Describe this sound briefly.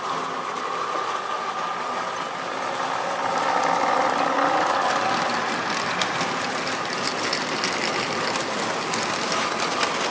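Tri-ang model diesel locomotive's electric motor whining steadily as it hauls tank wagons round the layout, with the wheels ticking over the rail joints.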